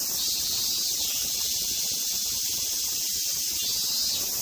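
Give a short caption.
Cicadas singing: a loud, steady, high-pitched buzz.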